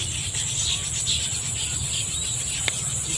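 Insects chirring steadily in the grass, with a low rumble beneath and a single faint click about two and a half seconds in.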